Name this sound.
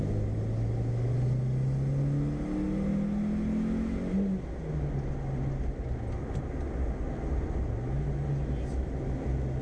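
car engine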